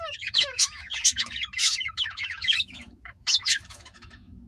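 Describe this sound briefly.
Indian ringneck parakeets chattering: a dense run of rapid, high chirps broken by sharp squawks.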